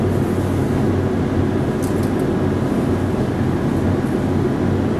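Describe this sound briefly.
Hino Blue Ribbon city bus's diesel engine heard from inside the passenger cabin.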